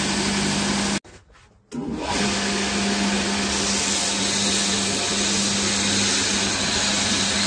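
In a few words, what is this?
belt grinder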